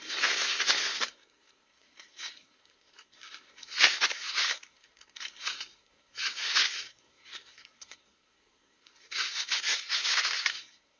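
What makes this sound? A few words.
leaf rustling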